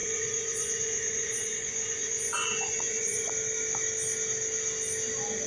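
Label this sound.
hum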